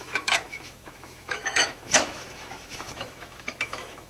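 Scattered metal clanks and clinks as blacksmith's tongs and a post vise are handled to grip a hot punch held in the vise, about eight separate strikes with a short metallic ring, the loudest about two seconds in.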